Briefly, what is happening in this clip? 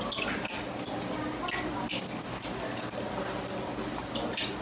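Black grass jelly being cut up with a knife in the palm, pieces dropping and dripping into a metal bowl of liquid: faint, scattered wet ticks and drips.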